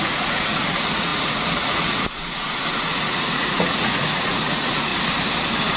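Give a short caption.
Large sawmill band saw running and cutting lengthwise through a wooden plank: a steady, even whir with a high whine over it.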